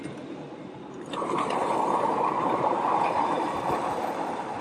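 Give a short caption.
Steam hissing from a miniature railway locomotive.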